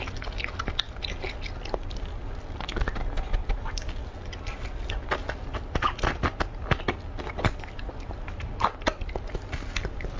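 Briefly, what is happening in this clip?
Close-miked wet slurping and sucking as marrow is drawn out of braised lamb leg bones, with irregular mouth smacks and clicks of chewing.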